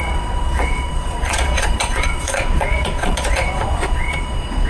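Open-end wrench clicking and scraping against the steel union nuts of diesel injector lines as they are tightened after bleeding air from the fuel system: irregular sharp metal clicks over a low steady hum.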